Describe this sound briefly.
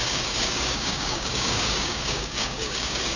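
Heavy hurricane rain pelting a truck's windshield and body, heard from inside the cab as a dense, steady rush.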